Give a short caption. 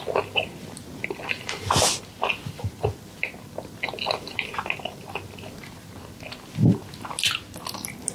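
Close-miked chewing of a chicken and mushroom sandwich in a grilled sub roll: scattered sharp wet mouth clicks and a few longer crackly bites.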